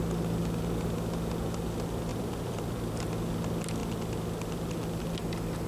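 Meltwater dripping from icicles: a few sharp ticks, the loudest near the end, over a steady low hum.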